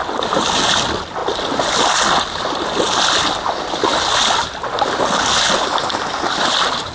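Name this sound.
water splashing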